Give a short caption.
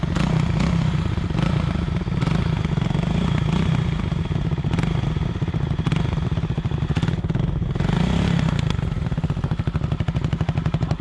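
Sport quad (ATV) engines idling.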